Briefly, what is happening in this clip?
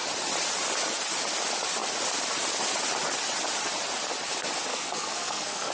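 Steady rush of wind over the camera microphone on a windy downhill descent, with many small scattered clicks and ticks.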